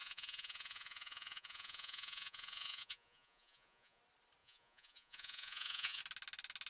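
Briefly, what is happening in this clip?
Hand hammer beating the edge of a steel sheet panel held between wooden boards in a vise, folding it over into a flange. The hammering comes as rapid, high-pitched metallic taps in several bursts.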